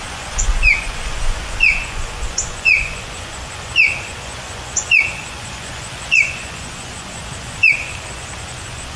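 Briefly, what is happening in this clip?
An osprey calling.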